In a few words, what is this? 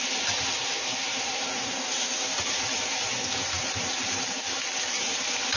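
frying patties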